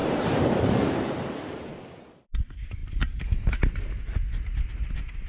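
A wash of surf noise swells and fades over about two and a half seconds, then cuts off. Then wind buffets an action camera's microphone, with irregular soft thumps of footsteps on beach sand.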